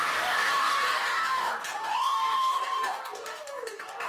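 A group of people cheering and shrieking with high voices, several drawn-out cries overlapping, loud for about three seconds and easing somewhat near the end.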